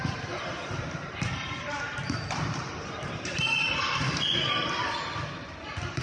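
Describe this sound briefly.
Players' voices talking and calling out in an echoing gymnasium, with a ball bouncing on the hardwood court.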